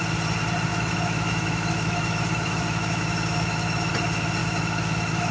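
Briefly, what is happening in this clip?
US Jetting 4018 sewer jetter (a 4000 psi, 18 gpm high-pressure water jetting unit) running steadily, its engine and pump making a constant drone with a steady whine.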